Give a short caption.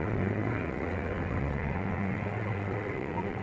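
Consolidated B-24 Liberator's four radial piston engines running with a steady, even drone.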